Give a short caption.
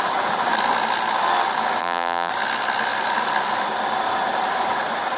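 2008 KTM 300 EXC two-stroke enduro engine running hard at speed on a gravel track, its pitch rising and falling with the throttle.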